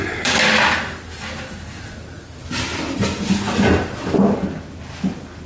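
Wooden beehive parts being handled: one loud wooden scrape and knock about half a second in, then a run of smaller knocks and bumps as the Flow Hive super with its roof is picked up.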